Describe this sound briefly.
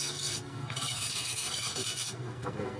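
Steel knife blade being sharpened on a whetstone: rasping strokes of the blade scraped back and forth across the stone.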